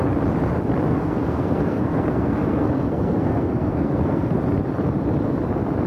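Wind rushing over the microphone of a phone carried on a moving open vehicle, together with the steady drone of the vehicle running along the road.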